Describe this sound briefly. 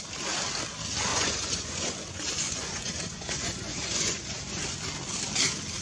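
Dry leaf litter rustling and crackling in quick, irregular snatches.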